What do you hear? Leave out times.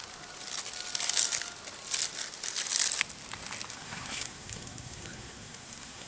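Dry, charred husks of fire-roasted corn crinkling and crackling as they are pulled and peeled back from the ears, in spells of crisp rustling with sharp ticks.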